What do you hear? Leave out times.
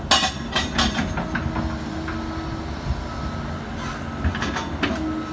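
Kobelco SK170LC-10 hydraulic excavator working a ditch: steady engine and hydraulic hum that shifts in pitch as the boom and bucket move.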